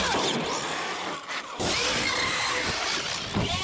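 Brushless electric RC truck motor whining, its pitch rising and falling as the throttle is worked, with one sharp thump near the end.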